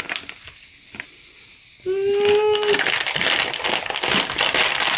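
Foil snack bag being torn open and crinkled by hand, in a dense run of crackling through the second half.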